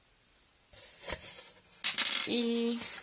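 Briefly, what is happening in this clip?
Paper leaflets and the cardboard box being handled: rustling and crackling.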